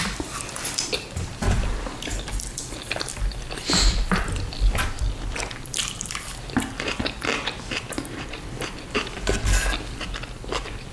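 People chewing nigiri sushi close to the microphone: a string of small, uneven mouth clicks and chewing noises at a low level.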